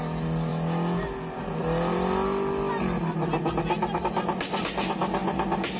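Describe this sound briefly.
Small pickup truck engine revving hard while drifting, its pitch rising and falling.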